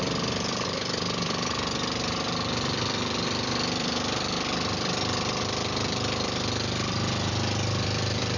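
Engine of a motorized outrigger boat (bangka) running loud and steady while the boat is under way at speed.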